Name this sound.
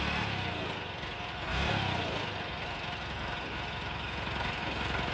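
backhoe loader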